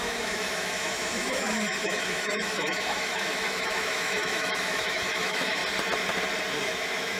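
Steady hiss of steam escaping from a narrow-gauge steam locomotive standing at the station.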